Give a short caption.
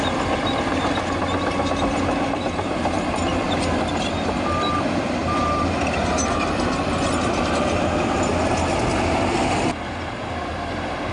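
Heavy diesel earthmoving machinery running under load, its engine pitch slowly rising and falling.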